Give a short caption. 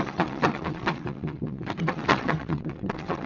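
Loud crackling noise from a badly deteriorated 16mm magnetic film soundtrack, dense and irregular.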